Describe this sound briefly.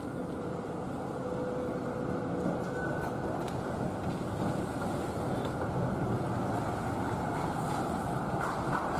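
Melbourne Z3-class tram passing close by, its wheels rolling on the rails with a steady rumble that grows gradually louder.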